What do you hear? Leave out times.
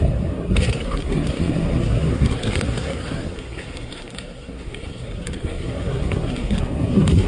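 Mountain bike running fast down a dirt trail: wind buffeting the helmet-mounted camera and tyre noise swell and fade with speed, with a few sharp clicks and knocks from the bike.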